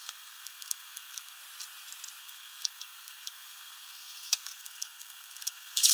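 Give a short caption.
Small bird pecking at sunflower seeds in a feeder tray: scattered sharp clicks and seed rattles.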